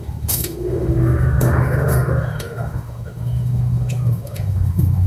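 A few separate light clicks and taps from a plastic GFCI outlet being handled and pressed into its box in an RV's outside wall, over a steady low hum.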